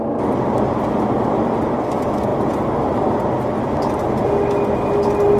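Strong wind blowing over the microphone near a tornado: a steady, loud rushing noise. A faint steady tone joins about four seconds in.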